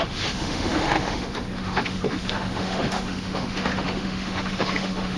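Water lapping and splashing against the wooden hull of a small open sailboat under way, with many small irregular splashes and some wind on the microphone. A steady low hum comes in about a second in.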